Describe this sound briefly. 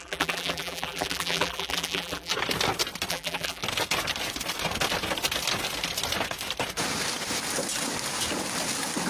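Hailstorm.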